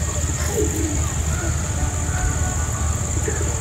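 A steady high-pitched chorus of crickets, with a faint low hum underneath.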